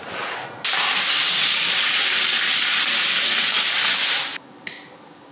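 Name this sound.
woodworking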